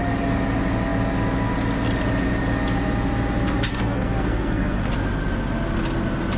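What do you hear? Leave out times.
Liebherr LTM1350-6.1 mobile crane's diesel engine running steadily with a whine over it.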